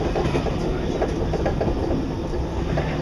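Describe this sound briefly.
RER commuter train running on the rails: a steady rumble with light rattling and clicking from the wheels and car.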